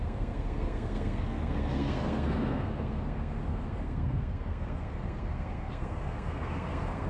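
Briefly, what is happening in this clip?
Steady road traffic noise from passing cars.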